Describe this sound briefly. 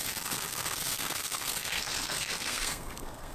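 A redwood model house burning as an open fire, with a steady crackling and hissing of the flames and embers.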